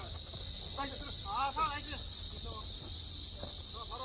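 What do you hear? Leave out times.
A steady, high-pitched drone of insects, with distant shouts from players and a few sharp knocks.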